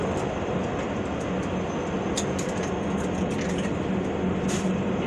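Steady background hum and hiss, with a few faint light clicks as a cracked egg's shell is pulled open and the egg drops into a plastic bowl.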